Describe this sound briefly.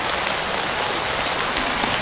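Steady rain falling: an even hiss with scattered sharper drop impacts.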